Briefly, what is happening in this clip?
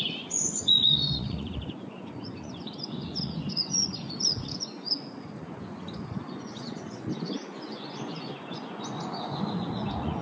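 Several songbirds chirping and trilling in quick, scattered phrases.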